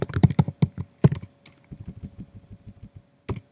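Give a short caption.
Typing on a computer keyboard: several bursts of rapid keystrokes separated by pauses.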